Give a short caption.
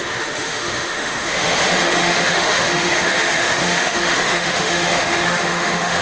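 Steady cooking noise at a fried-instant-noodle stall.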